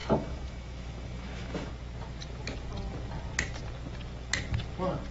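Finger snaps about once a second over a faint low hum, setting the tempo ahead of a count-in.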